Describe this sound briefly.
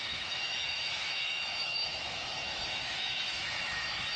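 Boeing 727-200's three rear-mounted Pratt & Whitney JT8D turbofans running at low power as the jet taxis past.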